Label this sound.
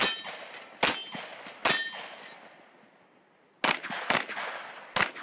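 gunshot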